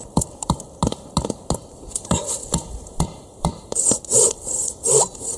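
Small hatchet striking a wooden stake in sharp, short knocks, about two or three a second. About four seconds in this gives way to the rasping back-and-forth strokes of a Gomboy folding pruning saw cutting through the green wood.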